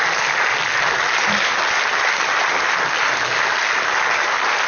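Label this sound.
applause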